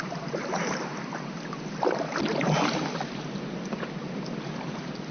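Kayak paddle strokes in the water: quiet dips and drips, with a few louder splashy strokes about one and a half and two and a half seconds in.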